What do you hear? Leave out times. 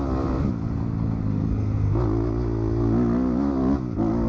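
Motocross bike's engine heard from on board, close to the rider, rising and falling in pitch again and again as the throttle is opened and shut over the track.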